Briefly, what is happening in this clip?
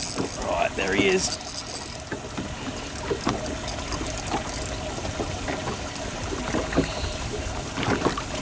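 Spinning reel being wound and its drag ticking while a hooked bream is played on a bent rod.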